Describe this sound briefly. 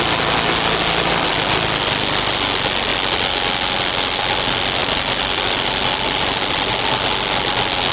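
Motorcycle engine running while riding at road speed, with a steady rush of wind and road noise.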